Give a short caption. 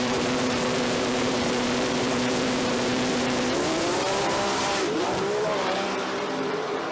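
Nissan 240SX drag car's engine idling with a deep rumble.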